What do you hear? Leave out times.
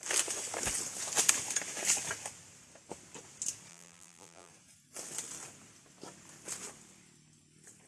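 Oil palm harvesting chisel (dodos) on a long pole striking and cutting into the base of an oil palm's fronds and fruit-bunch stalks: about half a dozen sharp knocks at irregular intervals.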